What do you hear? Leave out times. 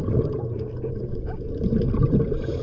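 Underwater sound of a scuba diver's breathing.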